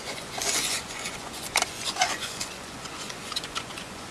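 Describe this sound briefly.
Clear plastic clamshell packaging of a CPU being pried open by hand: snaps, clicks and crinkles of thin plastic.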